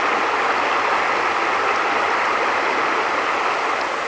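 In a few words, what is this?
river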